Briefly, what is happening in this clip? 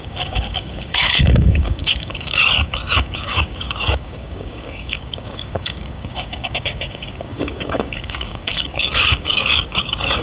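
A person biting and chewing chunks of packed shaved ice, made from a frozen bottle of water, close up: a steady run of small crunches and crackles.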